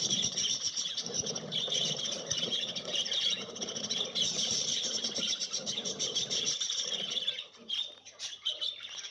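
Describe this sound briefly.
A colony of budgerigars chattering all at once in a dense, high-pitched twittering.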